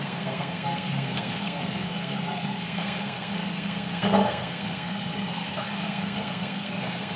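A steady machine hum runs throughout. A few light knocks of kitchenware sound over it, the loudest about four seconds in.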